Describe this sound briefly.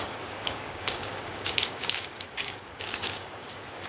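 Clear plastic packets holding minnow lures crinkling and crackling as they are handled and laid out one by one, an irregular run of small crackles.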